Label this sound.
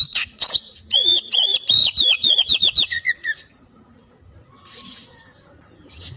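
magpie-robin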